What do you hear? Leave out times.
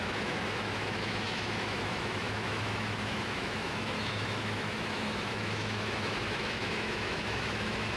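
Steady open-air background noise, an even hiss with a low hum underneath and no distinct events.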